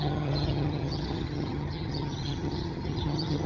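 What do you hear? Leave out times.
Songbirds chirping repeatedly in the trees.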